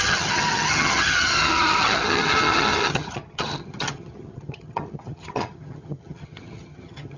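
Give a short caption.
Cordless drill driving wood screws into a wall stud.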